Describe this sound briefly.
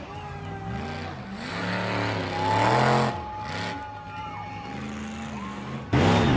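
Monster truck engine revving hard, its pitch climbing and dropping again and again as the throttle is worked through a run.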